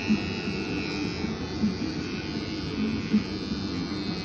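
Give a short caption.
Electric hair clippers with a guard buzzing steadily as they are run over a close-cropped head and the back of the neck, cutting hair.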